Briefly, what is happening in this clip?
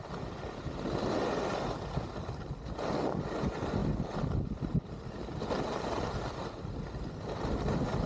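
Skis scraping and carving across packed snow with wind rushing over the microphone, swelling and easing with each turn.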